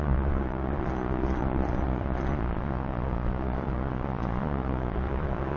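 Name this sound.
helicopter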